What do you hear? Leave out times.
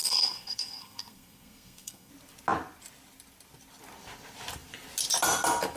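Metal measuring spoons clinking and tapping while spice is spooned out.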